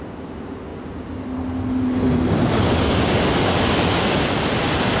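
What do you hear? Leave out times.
Tohoku Shinkansen bullet train passing through the station at speed.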